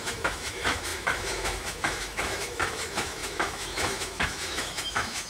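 Trainers landing on a foam floor mat during jumping jacks: a steady run of light thuds, about two and a half a second.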